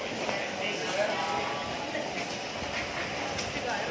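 Busy market crowd: steady background chatter of many shoppers' voices, with no clear words.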